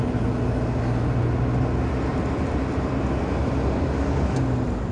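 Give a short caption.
Truck engine running steadily with road noise, heard from inside the cab at about 40 km/h.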